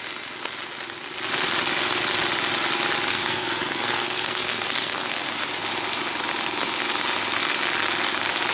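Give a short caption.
Engine of a power tiller (two-wheel walking tractor) running steadily as it churns a flooded paddy field, with rain falling.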